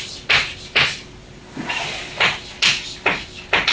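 Chalk writing on a blackboard: a string of short, sharp taps and scratches, about nine strokes irregularly spaced, with a pause of about a second near the middle.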